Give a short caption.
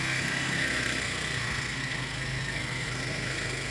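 Arctic Cat quad bike's engine running under way on a dirt track, its engine speed and loudness rising and easing off several times.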